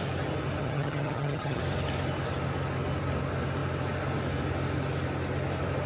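Steady low rumble and rushing hiss of river water pouring out below a dam, with no breaks or separate events.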